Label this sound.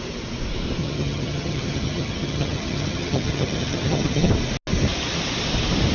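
wind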